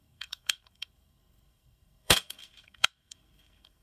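Western Arms SW1911 gas-blowback airsoft pistol firing one shot through a chronograph: a single sharp crack a little over two seconds in, after a few faint handling clicks. A fainter sharp click follows just under a second later.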